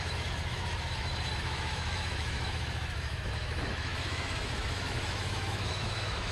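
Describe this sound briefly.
Predator 670cc V-twin engine running steadily under way, with mechanical rattle from the drivetrain and chassis.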